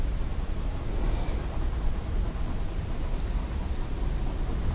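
Fingers rubbing charcoal into sketchbook paper to blend it: faint, quick repeated scratchy strokes starting about half a second in.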